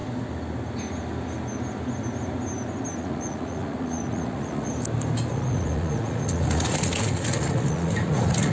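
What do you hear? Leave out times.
Caged European goldfinches fluttering.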